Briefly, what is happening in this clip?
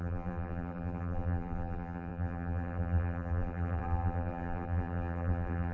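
Polaris ATV engine running steadily as the quad is ridden over rough dirt, with a heavy low rumble.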